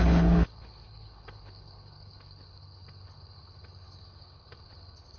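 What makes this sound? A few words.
tiger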